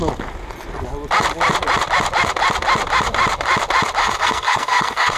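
A rapid, even series of sharp clicks, about four or five a second, starting about one and a half seconds in.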